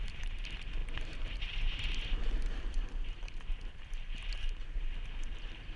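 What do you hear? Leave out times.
Wind buffeting a moving camera's microphone, with a low rumble, and the hiss and scrape of sliding over packed snow, swelling in several waves along with fine crackling.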